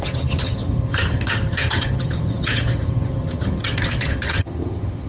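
Hands working on the wooden parts of a homemade mousetrap car: a string of faint, short scratchy rasps and clicks as a wooden dowel and the trap are handled. It stops about four and a half seconds in.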